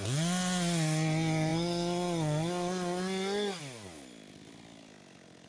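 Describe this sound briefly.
Petrol chainsaw making the back cut on a felling cut through a large conifer trunk.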